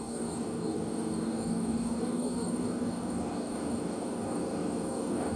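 Hoover SIX AAA160 Whisper 1600 washing machine spinning up on its final spin toward 1600 rpm: a steady high motor whine and drum hum whose pitch rises slowly as the drum speeds up.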